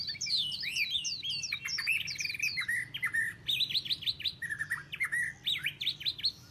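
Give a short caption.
Several songbirds singing and calling: repeated runs of rapid, high, downward-sweeping trill notes mixed with shorter whistled phrases, coming in bursts with short gaps between them.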